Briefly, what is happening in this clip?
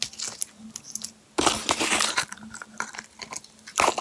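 Homemade glue slime being kneaded and stretched by hand, making irregular sticky clicks, crackles and squelches.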